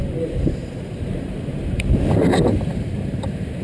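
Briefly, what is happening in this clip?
Inline skate wheels rolling over smooth garage concrete, a steady low rumble.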